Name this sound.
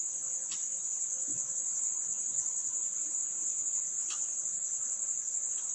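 cricket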